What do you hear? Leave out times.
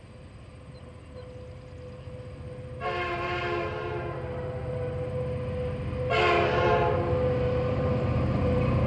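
Diesel freight train approaching and passing.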